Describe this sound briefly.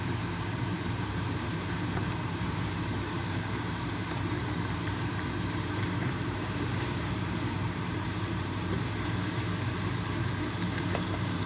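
Potato sticks deep-frying in a pot of hot oil: a steady sizzle with fine crackle over a low hum.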